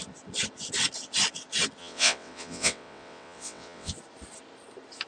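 Paper envelope being opened by hand: a quick run of scraping, rasping paper strokes for about three seconds, then a few lighter rustles and a soft knock about three and a half seconds in.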